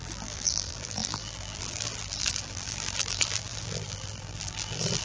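Small splashes and pats of water in a plastic basin as a baby macaque dips and paddles its hands, with irregular light rustling and a few short high chirps.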